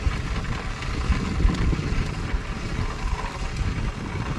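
Wind buffeting the microphone: an uneven, fluttering low rumble with no steady tone.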